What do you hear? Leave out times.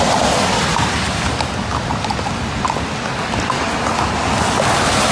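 Horses walking, their hooves clip-clopping irregularly on the street.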